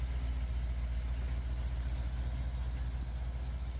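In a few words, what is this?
truck engine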